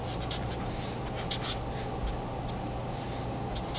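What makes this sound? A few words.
marker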